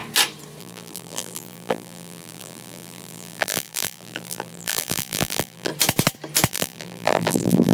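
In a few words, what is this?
nail gun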